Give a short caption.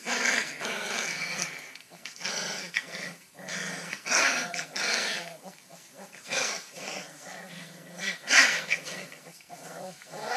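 Alaskan malamute puppies play-fighting, growling and giving short high yaps at each other in brief broken bursts.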